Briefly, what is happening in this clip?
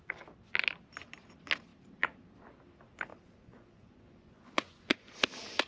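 Rocks clacking against one another as they are set and shifted on a stone fire ring.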